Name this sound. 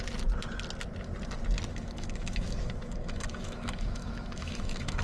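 plastic packaging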